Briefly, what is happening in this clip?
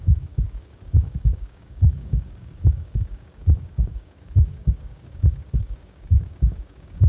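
Human heart beating at rest.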